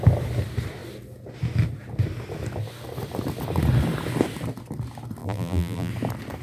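Puppies scampering and playing on a laminate floor: a quick, irregular patter of claws and paws, with scuffles and knocks.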